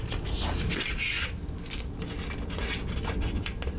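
Cardboard box being slid open by hand: soft paper-on-paper rubbing and sliding with scattered light clicks and taps, and a brief louder scrape about a second in.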